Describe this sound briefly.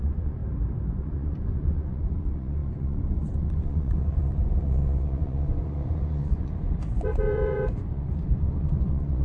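A loaded dump truck's diesel engine and road noise make a steady, heavy low rumble.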